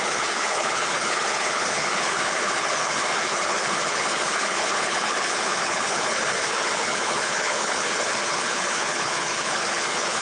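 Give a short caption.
Kubota ER470 four-row combine harvester's diesel engine and machinery running steadily: a dense, even mechanical noise with a few unchanging whining tones in it.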